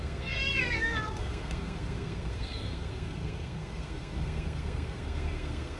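Stray cats meowing to be fed: one loud meow falling in pitch about half a second in, and a fainter, higher meow about two and a half seconds in, over a steady low rumble.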